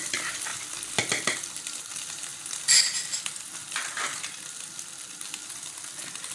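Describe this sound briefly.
Egg and cleavers omelette mixture sizzling in hot olive oil in a non-stick frying pan, the sizzle slowly dying down.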